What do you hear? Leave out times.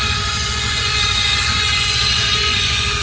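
Electric gear motors of an RC toy excavator whining steadily as the boom and bucket move, the pitch drifting slightly as the load changes.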